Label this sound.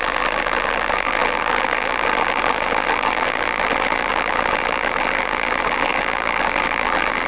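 car engine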